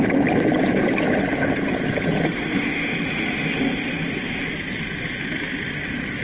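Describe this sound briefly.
Scuba regulator breathing heard underwater.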